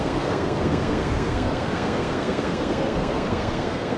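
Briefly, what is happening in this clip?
Steady rush of river whitewater, with wind buffeting the microphone.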